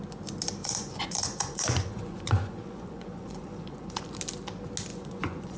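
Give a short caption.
Kitchen scissors snipping through the fins of a whole hilsa fish: a run of short, sharp, irregular snips and crunches.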